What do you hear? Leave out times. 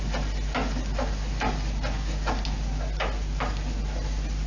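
Irregular light clicks and ticks from hand adjustment of a jointer-planer's thickness table, its locking knobs and height handwheel, over a faint steady low hum. The planer is not running.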